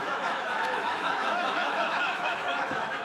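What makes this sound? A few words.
audience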